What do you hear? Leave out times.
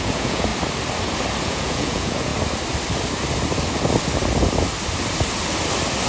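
Ocean surf washing and breaking, with wind buffeting the microphone in irregular low gusts.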